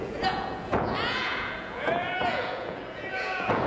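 Wrestling ring mat taking body impacts: a sharp slam about a second in and another near the end, with a shouting voice between them.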